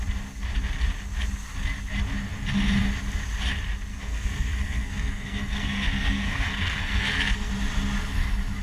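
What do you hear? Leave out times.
Wind buffeting the camera microphone while skiing, a low rumble under a rushing hiss of skis sliding and scraping over groomed snow that swells and fades with the turns.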